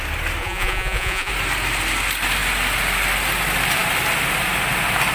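Ready-mix concrete mixer truck running while it discharges wet concrete: a steady rushing hiss over the low rumble of its diesel engine, growing louder about half a second in.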